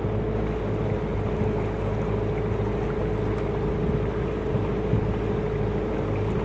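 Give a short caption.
Small boat's motor running steadily at one even pitch.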